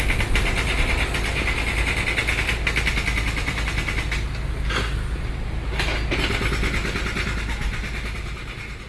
Road construction noise, Traffic Sound, Hot weather